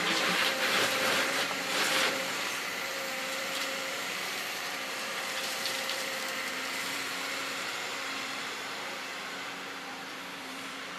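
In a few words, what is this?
excavator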